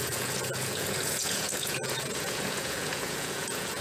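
Paneer pakodas deep-frying in hot oil in a kadai: a steady sizzle with scattered crackling, and one louder pop about one and a half seconds in.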